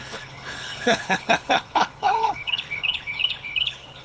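A man laughing in a quick run of short bursts, then a bird chirping several times in the background near the end.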